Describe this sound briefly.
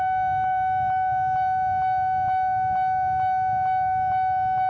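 Railway level crossing warning bell sounding continuously while the crossing is closed for an approaching train: one steady, high ringing tone with a regular beat.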